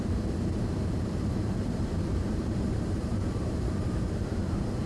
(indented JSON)
{
  "title": "Tallinn, Volta",
  "date": "2011-07-04 23:40:00",
  "description": "tram station volta, tallinn. ambience at night",
  "latitude": "59.44",
  "longitude": "24.72",
  "timezone": "Europe/Tallinn"
}